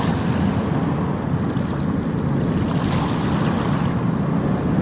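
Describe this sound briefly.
Ocean surf: a steady rush of waves.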